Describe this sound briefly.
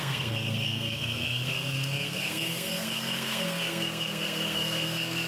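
Car doing a stationary burnout in an underground concrete car park: the engine is held at high revs, dipping and rising again, while the spinning tyres smoke.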